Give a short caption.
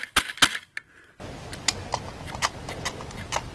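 Airsoft gunfire.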